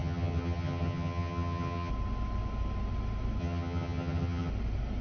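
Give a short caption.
Hyundai Terracan's engine idling steadily in neutral, heard from inside the cabin.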